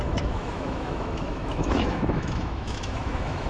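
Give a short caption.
City road traffic.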